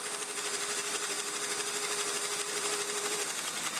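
Electric airless paint sprayer pump running with a rapid, even chatter and a steady whine; the whine drops out near the end.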